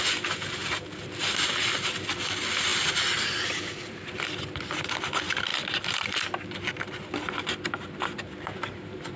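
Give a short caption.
Brown paper wrapping of a nasi lemak parcel rustling and crinkling as it is handled and unwrapped by hand.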